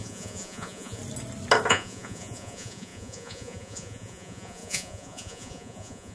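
Cumin and mustard seeds sizzling in hot oil in a kadai as they fry for a tempering, with two sharp knocks of kitchenware about two seconds in and a single click about five seconds in.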